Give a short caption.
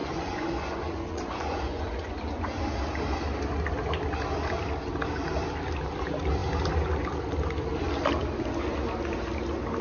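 Hot-spring source water trickling and splashing from an inlet spout into a wooden bath tub, a steady running-water sound.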